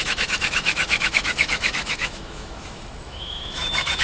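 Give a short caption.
Hand-drill friction fire: a wooden spindle spun fast between the palms grinds into a wooden hearth board.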